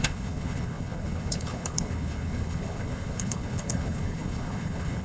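Computer keyboard typing: scattered sharp key clicks, often in quick pairs, in a few short bursts over a low steady hum.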